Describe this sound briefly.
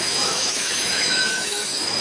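Railroad cars rolling past with their wheels squealing against the rails, a steady high-pitched screech with several shrill tones at once and an occasional knock of wheels over the track.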